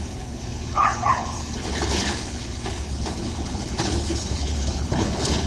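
Garbage truck's diesel engine running with a steady low hum as the truck creeps forward, with two short high chirps about a second in.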